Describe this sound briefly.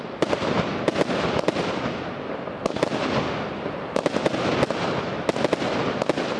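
Fireworks display firing a dense, unbroken barrage of bangs and crackling aerial bursts.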